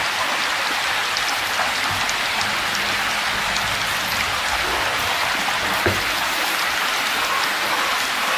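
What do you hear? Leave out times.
Steady, even hiss like light rain falling.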